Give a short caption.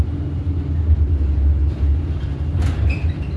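Iveco Urbanway city bus heard from inside the passenger cabin while under way.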